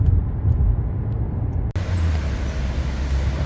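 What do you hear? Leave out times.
Low road rumble from a car moving at highway speed, heard inside the cabin.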